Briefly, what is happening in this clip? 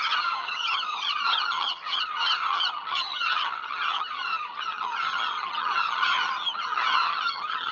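Flock of seagulls calling, many overlapping cries at once, without a break.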